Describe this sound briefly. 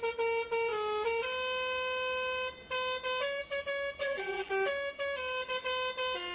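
Telolet horn on a truck, a set of air horns playing a tune.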